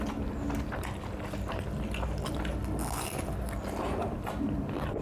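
Eating sounds close to the microphone: water-soaked rice being mixed by hand and chewed, with scattered wet mouth clicks and smacks and one louder slurping smack about three seconds in.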